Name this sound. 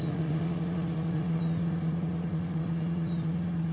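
motorboat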